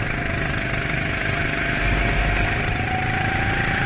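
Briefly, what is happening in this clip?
Racing kart's engine running hard through a lap, close up from the onboard camera, its pitch rising and falling as the throttle is worked through the corners.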